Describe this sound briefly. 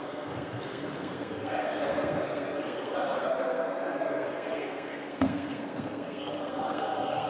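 Voices echoing in a large hall, with occasional short clicks of a table tennis ball striking bats and the table during a doubles rally.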